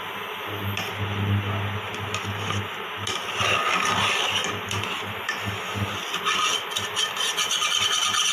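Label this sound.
ladle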